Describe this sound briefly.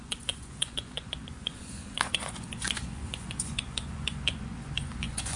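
Kitten playing on a woven floor mat: irregular small clicks, ticks and scratches of its claws and paws, coming in quick clusters.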